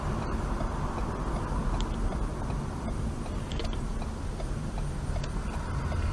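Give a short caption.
A car driving along a city street at low speed: a steady rumble of engine and tyre road noise, heard from inside the car.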